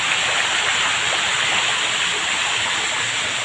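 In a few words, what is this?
stream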